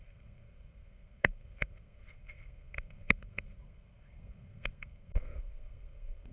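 Several sharp, separate clicks and knocks from an action camera's housing being handled and turned around, over a faint low wind rumble.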